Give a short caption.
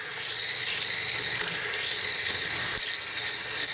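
Water running and splashing into the wash tub of a Toshiba twin-tub washer as it fills for the rinse.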